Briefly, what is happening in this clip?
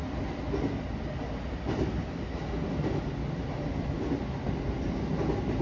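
Running noise of a JR E231-series electric train heard from inside the driver's cab: a steady rumble of wheels on rail.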